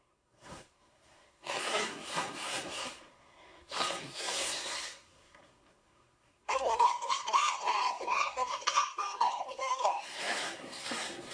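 Two loud noisy blasts, each a second or so long, then a baby's belly laughter in rapid bursts for about five seconds. Near the end a different baby laughs over a steady low hum.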